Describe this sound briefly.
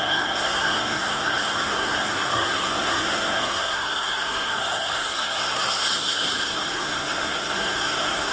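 Go-kart engine running hard on the track, heard through an onboard camera's microphone, its pitch rising and falling with the throttle through the corners. A steady rushing noise of wind on the microphone and vibration sits over it.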